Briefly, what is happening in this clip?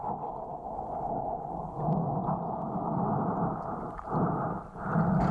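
Water heard through a microphone held underwater: a steady, muffled rushing with no high sounds, swelling louder a few times.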